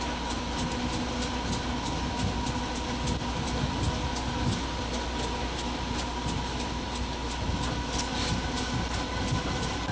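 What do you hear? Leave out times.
Running noise heard inside the cab of an EMD GF6C electric locomotive under way: a steady rumble with several steady humming tones, and light clicking of the wheels on the track.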